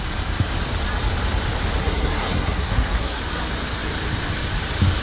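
Motorcycle running at low speed, a steady low rumble mixed with wind buffeting the camera microphone, with a few low knocks near the end.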